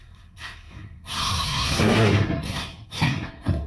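Tools and parts being shifted on a workshop shelf. A loud scraping burst lasts about a second and a half, starting a little over a second in, followed by a few shorter knocks and scrapes near the end.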